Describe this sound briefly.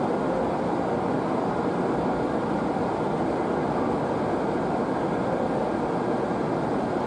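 Steady, even rumbling noise of Joetsu Shinkansen trains at a station platform, with a train slowly pulling in toward the platform.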